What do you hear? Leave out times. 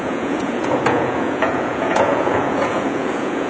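Meat-processing machinery, a Stephan Microcut and Ruehle mixer, running in a loud, steady din, with irregular sharp metallic knocks as ground meat is tipped from the mixer bowl into the stainless-steel hopper.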